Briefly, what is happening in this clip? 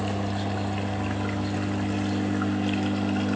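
Steady low hum with a few even overtones over water flowing and trickling through the tank of a transformer oil-water separator.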